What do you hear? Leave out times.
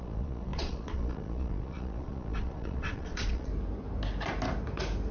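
Plastic seal wrap being torn and peeled off a cardboard Epson 003 ink bottle box, and the box handled: scattered crinkles and sharp clicks.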